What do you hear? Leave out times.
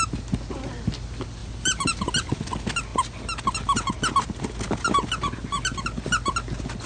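German Shepherd puppies, about six weeks old, playing tug with a plush toy: quick runs of short high squeaks and whines, with a few scuffling knocks.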